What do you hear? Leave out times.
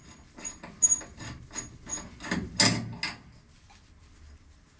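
Fuel-line connector being worked by hand through a microfiber towel: cloth rustling and rubbing.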